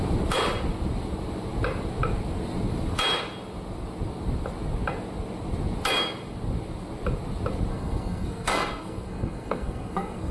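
Hammer striking metal four times at an even, slow pace, each blow ringing briefly, with lighter taps in between: hammering on a tractor's rear axle parts during a bearing and oil-seal repair.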